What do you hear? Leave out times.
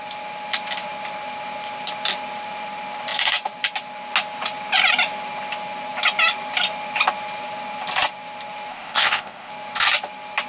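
Workshop handling sounds as pine boards are set in place and one-handed trigger bar clamps are slid on and squeezed tight: a scattered series of clicks, knocks and short squeaks.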